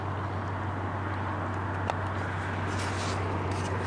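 Steady noise of trucks on the road, with a low steady hum underneath and one short sharp click about two seconds in.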